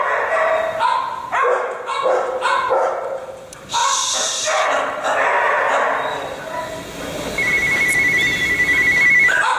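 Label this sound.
dog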